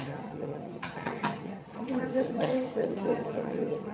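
Indistinct chatter of several students talking among themselves in pairs, with a couple of light clicks.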